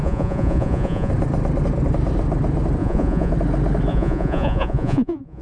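Motorcycle engine idling steadily while stopped. About four and a half seconds in, a sharp knock is followed by a brief muffled drop in sound, as a gloved hand brushes over the camera.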